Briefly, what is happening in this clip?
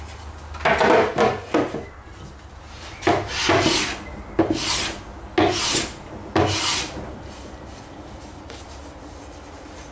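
Hand plane shaving a hardwood frame.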